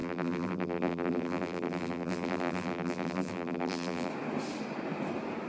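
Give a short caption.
Berlin U-Bahn F-series train with three-phase AC traction pulling out of an underground station: a steady hum.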